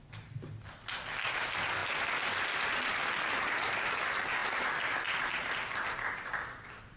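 Audience applauding, beginning about half a second in and dying away about six and a half seconds in.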